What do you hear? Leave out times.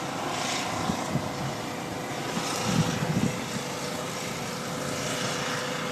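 Steady distant engine drone.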